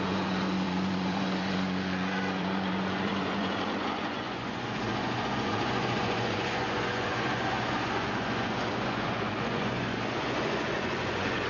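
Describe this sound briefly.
Engines of old tractors driving past in a column.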